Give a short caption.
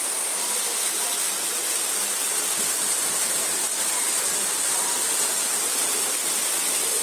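Muddy floodwater rushing steadily down a street during a flash flood.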